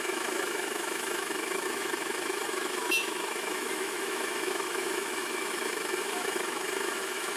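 Raw banana slices deep-frying in a large kadai of hot oil: a steady sizzle of bubbling oil over a constant low rumble.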